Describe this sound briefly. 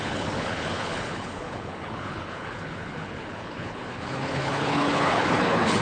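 A column of police vans and trucks driving past, engines running over tyre and road noise.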